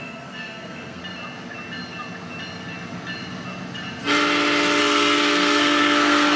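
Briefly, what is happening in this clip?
SunRail commuter train noise.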